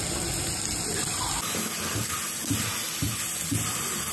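Chopped garlic sizzling gently in melted butter in a frying pan: a soft, steady hiss.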